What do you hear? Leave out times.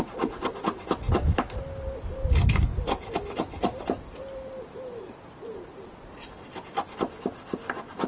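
Hand tool cutting notches into a pallet-wood cross member.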